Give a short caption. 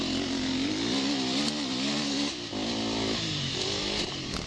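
2011 KTM 450SX four-stroke single-cylinder motocross engine being ridden hard, its revs rising and falling again and again with the throttle. A loud rush of noise runs over it throughout.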